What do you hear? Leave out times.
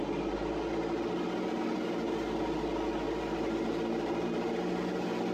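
Dennis Dart SLF bus's diesel engine heard from inside the saloon with a loud blown exhaust.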